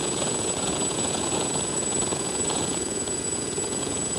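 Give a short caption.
Homemade jet engine's compressor spinning up: a few clicks.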